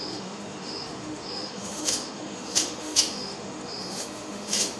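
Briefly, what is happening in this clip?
A small kitchen knife scraping and shaving the skin off a raw potato in short, irregular strokes. A steady, regularly repeating high chirp, like a cricket, runs underneath.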